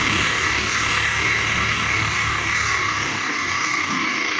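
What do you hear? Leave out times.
Mahindra Arjun Novo 605 DI tractor's diesel engine running steadily with its tipping trailer raised to unload soil.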